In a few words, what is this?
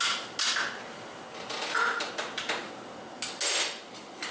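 hand tools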